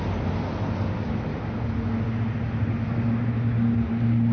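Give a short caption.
Distant rumble of a Boeing 737-800's CFM56 jet engines on final approach.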